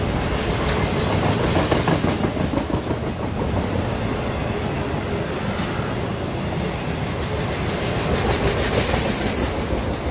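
BNSF intermodal freight train of flatcars carrying highway trailers rolling past: steady, loud noise of steel wheels running on the rails, with a few sharper clicks.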